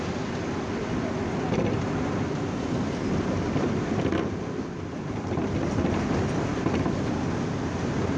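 Steady cabin noise of a moving vehicle in heavy rain: engine and road rumble mixed with rain on the windows.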